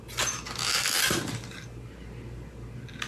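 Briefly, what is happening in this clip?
Plastic clamshell pack of a Scentsy wax bar being handled and opened.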